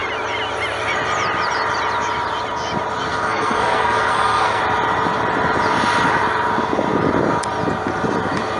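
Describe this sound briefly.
GM GT22CW diesel-electric locomotive running steadily, hauling a loaded freight train.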